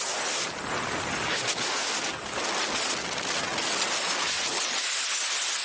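Loud wind noise buffeting the camera microphone of a skydiver in freefall.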